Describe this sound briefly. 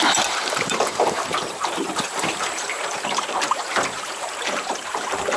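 Small river waves lapping and splashing against the side of an anchored boat's hull, a light irregular trickling and slapping.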